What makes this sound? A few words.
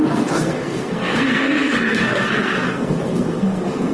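rubbing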